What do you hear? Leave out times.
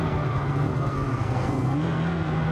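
Snowmobile engine running steadily under way on a trail, its pitch drifting up and down a little with the throttle.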